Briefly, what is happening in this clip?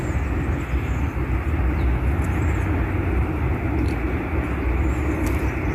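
Steady low outdoor background rumble, with faint high chirps and ticks now and then.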